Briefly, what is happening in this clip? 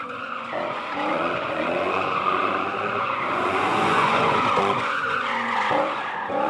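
BMW 530 rally car driven hard on a paved stage. The engine revs up and drops back again and again through the turns, and the tyres squeal as the car slides.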